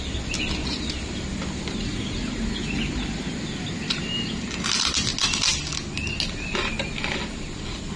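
A bite of crisp kerupuk cracker being crunched, a quick cluster of loud crackling crunches about four and a half seconds in, with a few quieter crunches after. Birds chirp faintly in the background.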